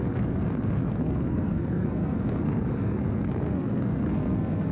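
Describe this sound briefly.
Evolution Revo weight-shift ultralight trike in cruise flight: the steady, even drone of its pusher engine and propeller mixed with rushing wind. It does not change in pitch or level throughout.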